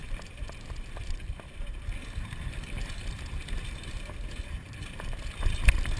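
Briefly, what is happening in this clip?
Kona Supreme Operator downhill mountain bike descending a dirt trail at speed: a steady rumble of tyres on dirt and wind on the camera microphone, with rattles and sharp knocks from the bike over bumps and landings.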